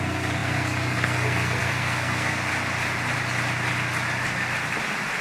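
The last sustained piano chord dies away as the sound fades out, its low notes cutting off near the end, under a faint, even hiss.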